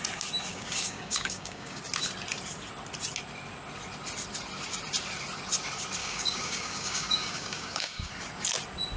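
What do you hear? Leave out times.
Handling noise: scattered clicks and knocks of tools being moved and set down, over a low background.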